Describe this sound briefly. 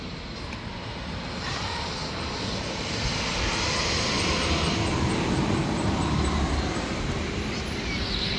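White stray cat meowing.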